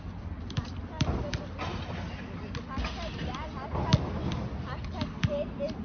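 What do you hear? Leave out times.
Soccer ball being kicked and dribbled on grass: short sharp thuds scattered throughout.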